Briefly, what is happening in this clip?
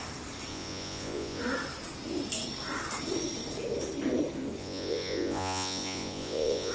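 Homing pigeons cooing, several birds calling over one another in repeated low, rounded coos.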